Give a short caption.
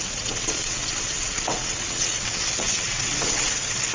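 Onions and freshly added chopped tomatoes sizzling in oil in a non-stick pan, with a steady high hiss.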